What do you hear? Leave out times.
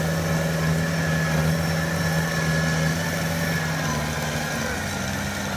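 Engine of a small tracked rice-hauling tractor running steadily while it drives loaded with rice sacks.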